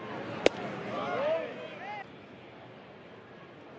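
A single sharp pop of a pitched baseball, a 90 mph sinker, smacking into the catcher's mitt about half a second in, over steady ballpark crowd noise with faint voices.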